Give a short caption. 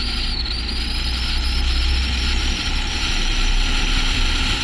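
Volvo FH16 700 truck on the move: a low drone from its 16-litre straight-six diesel under road and wind rush.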